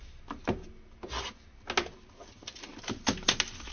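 Hands handling trading cards in rigid plastic holders and a shrink-wrapped cardboard hobby box: a string of sharp clicks and taps, with short bursts of plastic-wrap crinkling.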